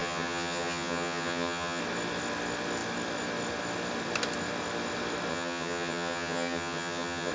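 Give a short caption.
A steady background drone with a thin high whine, and a few faint clicks of small objects being handled.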